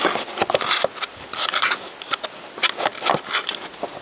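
Handling noise from a camera being picked up and propped back in place: irregular clicks, scrapes and rustles, with a sharp click a little under two seconds in.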